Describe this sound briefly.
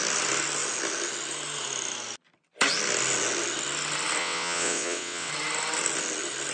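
Electric power tool working wood, running with a faint even pulsing.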